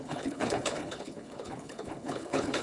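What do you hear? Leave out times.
Singer Quantum Stylist 9960 computerized sewing machine sewing an overlock (zigzag) stitch with presser foot C through an elastic waistband.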